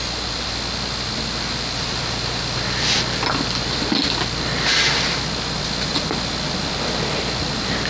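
Modern Fan Co Cirrus Hugger ceiling fan with a General Electric stack motor running on medium speed: a faint, steady hum. A few faint clicks and one sharper knock about three and a half seconds in.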